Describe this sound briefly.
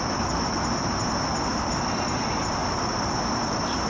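Outdoor ambience of insects droning steadily at a high pitch.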